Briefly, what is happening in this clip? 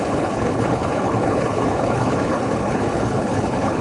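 Steady rushing background noise that stays at one level throughout.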